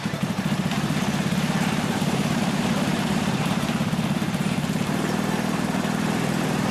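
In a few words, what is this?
paramotor engine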